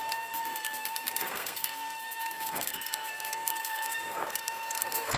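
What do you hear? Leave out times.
Rapid ratchet clicks and metal rattles from work on the bolts under a car, over a steady high-pitched whine. The sound cuts in and out abruptly, as in a fast-forwarded stretch of the work.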